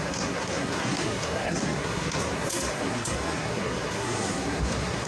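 Outdoor street ambience: a steady low hum of an idling vehicle with faint voices in the background, and a few short light clicks about two and a half seconds in.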